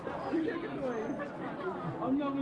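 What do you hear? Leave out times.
Several people talking at once: loud overlapping chatter of many voices, with no single clear speaker.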